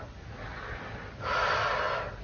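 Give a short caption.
A woman breathing hard from exercise.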